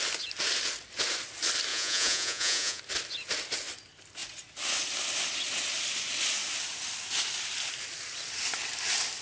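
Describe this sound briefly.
Rustling and crackling of fresh green leaf thatch being handled and pressed onto a bamboo roof frame, in long stretches broken by a few short pauses.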